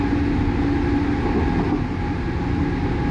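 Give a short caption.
JR 103 series electric multiple unit running, heard from inside the car: a steady rumble of wheels on rail with motor and gear whine, whose tones slowly fall in pitch.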